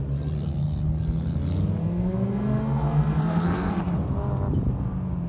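Mitsubishi Lancer Evolution X's turbocharged four-cylinder, fitted with a 3-inch stainless steel catback exhaust, accelerating across a dirt course: the engine note climbs to a peak about three and a half seconds in, then falls away.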